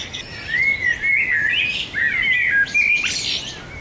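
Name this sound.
bird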